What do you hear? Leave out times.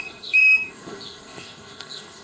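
Handheld cattle metal detector giving short, high, identical beeps as it is passed along a cow's belly.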